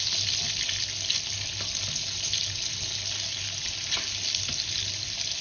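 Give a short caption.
Chicken breasts sizzling steadily in hot butter and oil in a frying pan, with scattered light crackles and a metal spoon scooping the fat to baste them.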